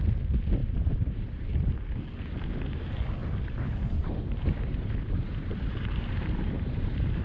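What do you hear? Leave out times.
Steady wind noise on a GoPro action camera's microphone while riding a mountain bike at speed, with the hiss of knobby tyres rolling over a gravel forest road.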